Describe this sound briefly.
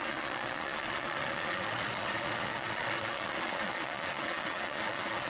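Republic Lagun 16-inch gear-head lathe running with its chuck spinning.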